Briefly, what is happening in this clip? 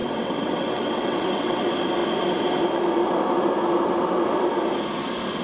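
Sauber Excellence canister vacuum cleaner running, its floor head pushed over carpet and sucking up fine sand and dust.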